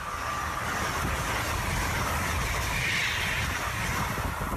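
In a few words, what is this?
train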